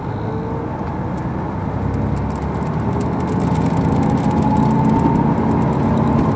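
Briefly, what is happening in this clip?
The Detroit Diesel Series 60 engine of an MCI D4000 coach bus, heard from on board, pulling the bus under load.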